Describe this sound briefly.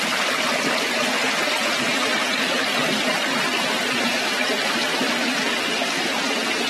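A very small forest brook trickling over and between stones: a steady sound of running water that keeps an even level.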